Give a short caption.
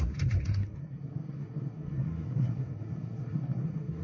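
Cabin sound of a 2022 Chevy Silverado ZR2's 6.2-litre V8 drivetrain in four-wheel-drive low, creeping slowly downhill under hill descent control with a steady low rumble.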